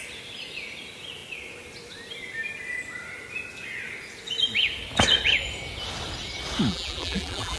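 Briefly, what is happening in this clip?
Small birds chirping.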